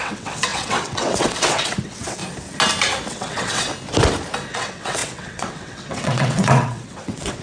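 Cardboard box rustling, scraping and knocking as a cat inside it and a puppy paw and bat at it, with one sharper thump about four seconds in.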